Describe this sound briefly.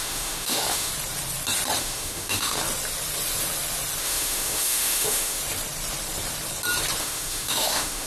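A spatula scrapes and stirs long beans around a metal wok in a series of short, sharp strokes, over the steady sizzle of the beans cooking in a little oil and water.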